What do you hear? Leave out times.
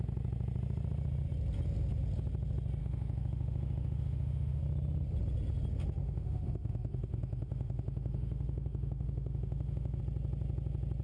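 Harley-Davidson touring motorcycle's V-twin engine running steadily while riding, heard from the saddle.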